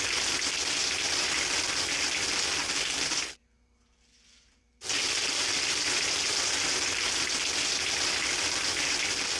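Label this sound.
airsoft gun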